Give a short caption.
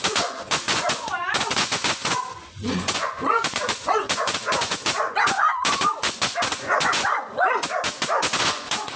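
Crackling fountain firework (Mabuhay "Luces") burning, with a dense, unbroken crackle of tiny rapid pops as it sprays sparks; a dog barks over it.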